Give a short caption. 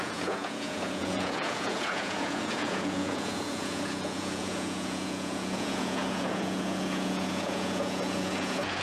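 Heavy demolition excavator's diesel engine running steadily under hydraulic load while its demolition shear picks through rubble, with masonry and scrap metal clattering and crunching.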